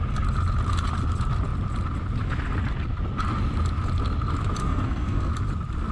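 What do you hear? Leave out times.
Mountain bike descending a dirt and loose-rock trail: tyres rolling over the ground, wind buffeting the microphone, and many short rattles and clicks from the bike over bumps. A steady high buzz runs under it.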